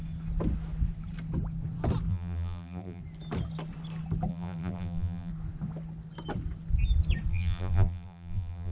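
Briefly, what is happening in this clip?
Steady low hum of a bow-mounted electric trolling motor, with scattered small knocks and splashes of water against the boat's hull.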